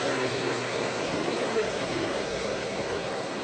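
Large-scale model train locomotive's electric motors and gears whirring under pulse-width-controlled power. The whine falls slowly in pitch and gets a little quieter as the throttle is turned down from full speed.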